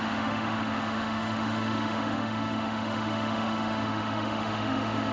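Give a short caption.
John Deere WA-14's 855 cubic-inch Cummins diesel engine running steadily under load while the tractor pulls a moldboard plow, growing louder as it comes close.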